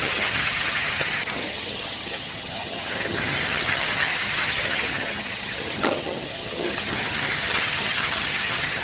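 Chicken pieces sizzling steadily as they brown in hot vegetable oil in a large paella pan.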